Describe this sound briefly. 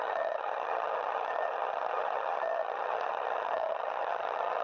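Shortwave radio receiver in AM mode, tuned to 3756 kHz, playing The Pip, the Russian military shortwave station.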